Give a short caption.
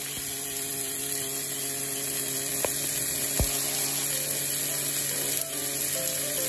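Marinated steaks sizzling on a hot griddle pan over a cartridge gas stove: a steady hiss.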